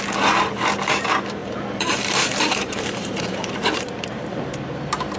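Thin wire fan guard being handled against a table, its wire rings clinking and rattling in several short runs of light metallic clicks.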